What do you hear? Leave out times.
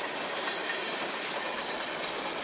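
Union Pacific freight train's cars, mostly tank cars, rolling past close by: a steady loud rumble and clatter of steel wheels on the rails.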